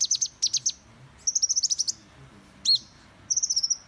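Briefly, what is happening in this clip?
Van Hasselt's sunbird (purple-throated sunbird) singing and calling.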